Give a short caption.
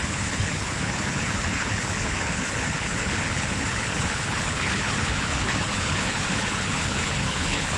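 Mountain stream rushing over small rocky cascades, a steady even rush of water.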